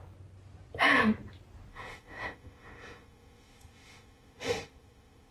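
A woman's sigh about a second in, then a few faint breaths and small mouth sounds, and another short breathy exhale near the end.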